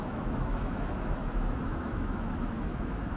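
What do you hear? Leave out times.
Street traffic: steady city-road noise of cars and vans driving past, with a low rumble.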